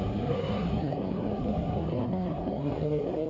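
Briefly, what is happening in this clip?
Onboard sound of a classic motorcycle's engine under way. Its pitch rises and falls several times as the rider opens and closes the throttle and changes gear through the bends.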